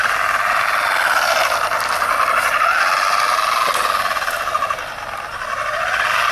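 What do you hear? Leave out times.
Brushed 35-turn electric motor and gear drive of a small 3D-printed RC car whining, the pitch rising and falling as the car speeds up and slows, dropping away briefly a few times.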